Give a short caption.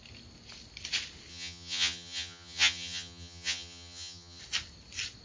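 A deer walking through dry fallen leaves.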